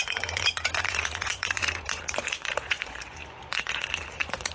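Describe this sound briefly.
Bottles knocking and clinking as they roll and bounce down concrete steps, in several separate runs of rapid sharp strikes.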